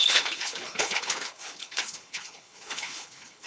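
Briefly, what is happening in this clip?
Kittens scrambling and play-fighting on a quilted floor sheet: faint, irregular rustles, scratches and light paw thumps.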